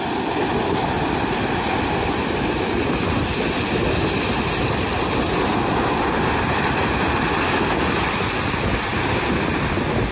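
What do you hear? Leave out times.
Atlantic surf breaking and washing up a sandy beach in rough water ahead of a storm, with wind buffeting the microphone.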